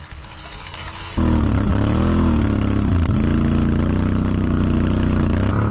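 Can-Am Renegade 1000 ATV's V-twin engine revving, loud and close, its pitch rising and falling again and again. It starts abruptly about one and a half seconds in, after a quieter stretch, and sounds duller near the end.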